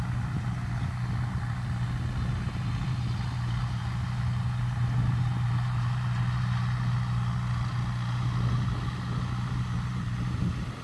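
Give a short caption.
John Deere tractor's diesel engine running steadily while pulling a mounted seed drill.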